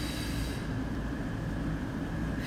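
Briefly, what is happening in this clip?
A person's breathing during a Pilates leg-circle exercise.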